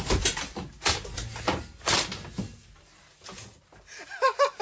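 Heavy thuds and clanks of a school bus seat's metal frame and back pan being stepped on and wrenched loose, with the loudest knocks near the start, about half a second in and about one and a half seconds in.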